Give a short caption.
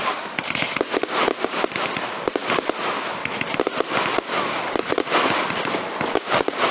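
Brothers Pyrotechnics Hercules Limited Edition 1.3G firework cake firing shot after shot, with loud reports and bursts.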